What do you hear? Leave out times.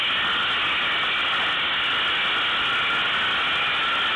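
ATV engine running steadily while the quad is ridden along a trail. It is loud and holds an even pitch throughout, with no revving up or down.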